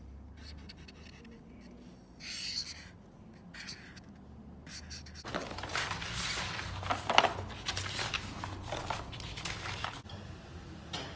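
Dry scraping and rustling of hands at work: a palm rubbing paint across a stretched canvas in short strokes, then a stack of paper sheets being leafed through, a denser run of rustling with one sharp loudest rustle a little past the middle.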